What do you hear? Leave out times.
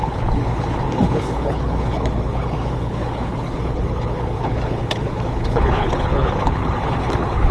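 A boat engine running steadily at low revs, with wash and wind noise over it and a few faint clicks.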